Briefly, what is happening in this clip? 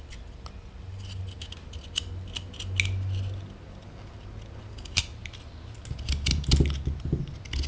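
Wood carving knife cutting small chips from a block of Ficus benjamina wood: a run of short, crisp slicing clicks.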